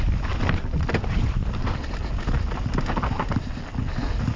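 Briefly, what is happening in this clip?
Wind buffeting the microphone of a mountain bike's action camera, over the crunch of tyres on a dirt and gravel trail and many quick rattles and knocks from the bike jolting over rough ground.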